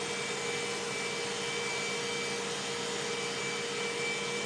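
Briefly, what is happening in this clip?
Portable electric ventilation blower with a yellow flexible duct running steadily with a motor hum and high whine.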